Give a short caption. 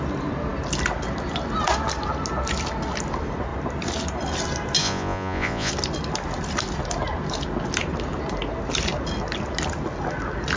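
Hands kneading and squeezing clear slime in a glass bowl: irregular soft, wet pops and clicks over a low steady hum.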